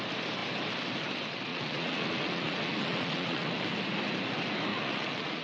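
Forest fire burning on a 1940s film soundtrack: a steady, loud rushing noise that swells as it begins.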